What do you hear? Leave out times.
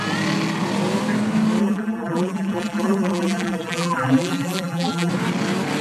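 Many banger-racing car engines revving hard at once, their pitches rising and falling over one another in a continuous din.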